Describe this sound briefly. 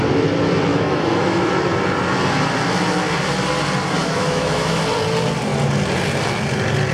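A pack of winged sprint cars racing on a dirt oval: several engines at high revs together, their overlapping pitches rising and falling as the cars lift and accelerate through the turns.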